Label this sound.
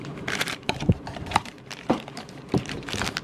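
foil bag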